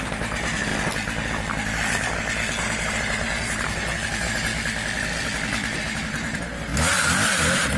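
An engine running steadily at idle, then revving up and down, louder, about six and a half seconds in.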